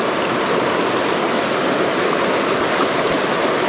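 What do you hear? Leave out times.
Shallow rocky mountain trout stream rushing steadily over stones and riffles.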